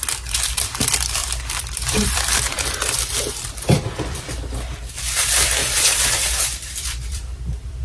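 Thin paper sheet crinkling and rustling as a leaf gel print on it is handled, with one light knock about halfway through.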